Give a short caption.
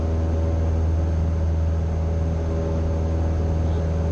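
Cessna 172's piston engine and propeller running steadily at high power in a go-around climb: a loud, even drone with a deep hum.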